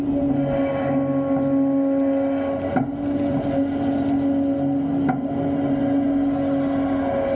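Volvo excavator's engine and hydraulics running with a steady hum, under the rushing, scraping noise of the bucket digging into and spilling crushed concrete rubble. Two sharp knocks stand out, about two and a half seconds in and again about five seconds in.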